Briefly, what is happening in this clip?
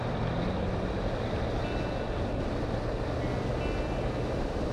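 Honda CBR1100XX Blackbird's inline-four engine running steadily at speed, mixed with heavy wind rush on the onboard microphone.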